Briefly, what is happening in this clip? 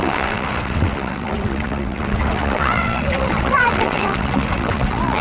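A child jumping off a diving board into a swimming pool.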